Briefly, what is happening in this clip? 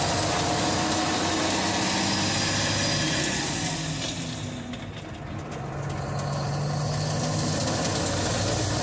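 Mack R-model truck's diesel engine heard from inside the cab, pulling hard and climbing in pitch with a rising whine.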